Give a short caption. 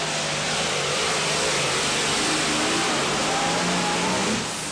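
Diesel pulling tractor making a pass under load against the sled.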